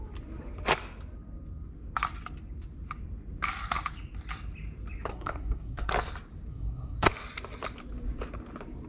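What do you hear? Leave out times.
Sharp plastic clacks and clicks of a Nerf Rival blaster being reloaded by hand as the magazine is handled and seated and the blaster is worked. About nine uneven clacks.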